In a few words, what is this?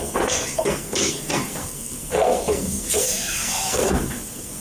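kitchen clatter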